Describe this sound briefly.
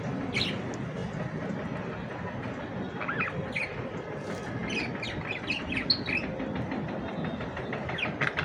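Pet budgerigars chirping and chattering in short, quick, high notes.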